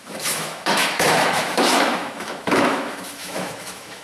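Hard plastic meter carrying case being set down on the front of the truck and opened, giving several knocks and thumps of plastic, the loudest a little before three seconds in.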